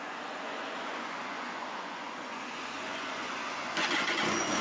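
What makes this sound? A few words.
motorcycle engine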